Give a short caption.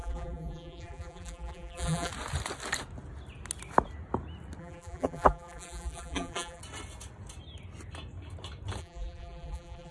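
Split firewood knocking and clattering as it is piled onto a burning fire in a stone fire pit.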